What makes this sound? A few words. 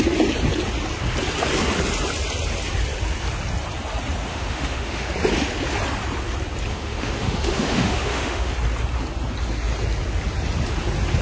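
ocean waves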